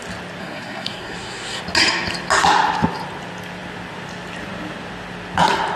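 Kitchenware clinking and knocking: a cluster of sharp clinks about one and a half seconds in and one more near the end, each with a short metallic ring, over a low steady hum.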